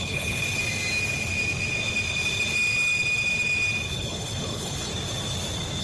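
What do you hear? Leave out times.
Norfolk Southern diesel freight locomotives running with a low engine rumble, while the train's wheels squeal in steady high tones on the tight curve.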